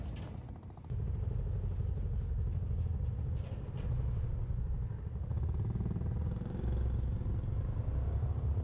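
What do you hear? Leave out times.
Motorbikes crossing the steel-plate deck of a suspension bridge: the loose ribbed plates clatter and rattle under the wheels over the low run of the engines. Near the two-thirds mark the sound switches to a louder, steady low rumble.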